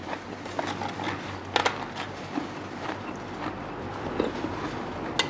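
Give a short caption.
Close-miked eating sounds: chewing and mouth noises with sharp irregular clicks and crunches, and a metal spoon tapping and scraping a metal tray of spicy seafood papaya salad with rice noodles.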